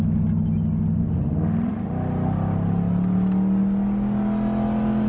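2004 Ford Crown Victoria's 4.6-litre V8 accelerating hard, heard from inside the cabin. The engine note holds steady, rises, dips briefly about two seconds in, then climbs steadily in pitch through the rest.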